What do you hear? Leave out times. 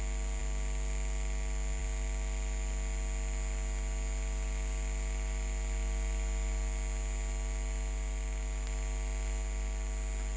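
Steady electrical mains hum with a faint, steady high-pitched whine above it.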